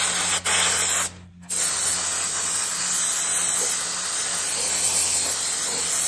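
Airbrush spraying a thinned ink wash: a steady hiss of air with a low hum underneath. The hiss cuts out for a moment about one and a half seconds in, then resumes.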